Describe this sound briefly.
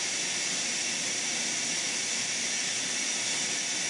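Industrial blow-moulding machine for plastic drums running, a loud steady machine hiss with a high whine and no breaks.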